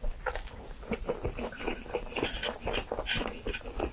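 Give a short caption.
A person biting and chewing crepe cake with fresh cream, many short sharp clicks and smacks in quick succession.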